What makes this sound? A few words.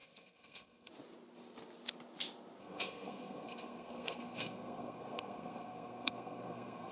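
door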